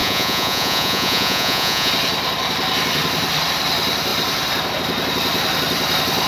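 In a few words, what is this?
band saw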